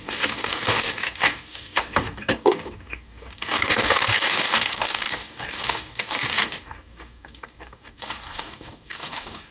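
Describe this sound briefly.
Close-miked eating sounds: chewing and crunching food, a sauce packet being torn open, and a foam takeout box and food wrapping being handled.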